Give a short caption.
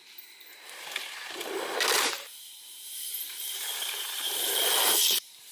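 Mountain bikes rolling past one after another on dirt singletrack. Each pass is a rush of tyre noise that swells as the bike nears, several cut off suddenly.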